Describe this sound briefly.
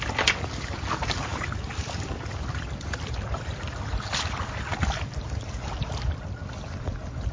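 Shallow muddy water sloshing and splashing as a plastic basket is scooped through mud and water weeds, with scattered sharp knocks and ticks.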